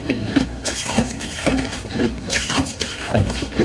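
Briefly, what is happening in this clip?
Crushed ice being bitten and chewed: dense, irregular crunching and crackling, with clinks and scrapes of a metal spoon in a steel pot.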